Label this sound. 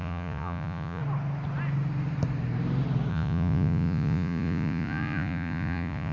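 motor hum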